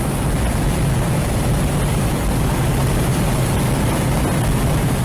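Inside the cabin of a VW MK8 Golf at full throttle in fifth gear, its turbocharged four-cylinder holds a steady drone at about 5,200–5,500 rpm, under heavy wind and road noise at roughly 130 mph.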